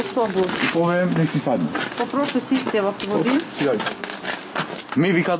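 People talking, with continuous speech throughout and no other clear sound standing out.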